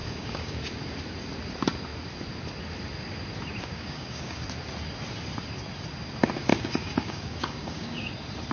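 Tennis balls struck by rackets and bouncing on a hard court during a rally: a single sharp pock about two seconds in, then a quick run of several louder pocks around six and a half to seven seconds. A faint steady high tone runs underneath, and there is a short rising squeak near the end.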